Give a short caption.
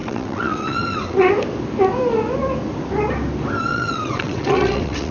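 Nursing kittens mewing: many short, high-pitched mews throughout, with three louder, longer ones spread through that rise and fall in pitch.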